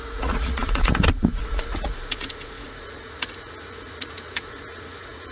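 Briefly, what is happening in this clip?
Wood lathe running with a steady hum while tools and the tailstock are handled, giving scattered knocks and clatter.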